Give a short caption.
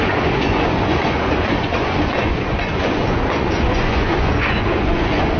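Freight train of covered hopper cars rolling past close by, a steady rumble with wheels clacking over the rail joints.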